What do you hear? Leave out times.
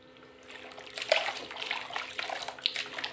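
Hands squeezing and swishing soft wet mud slurry in a plastic tub: irregular squelching and sloshing, with several louder stretches of splashing.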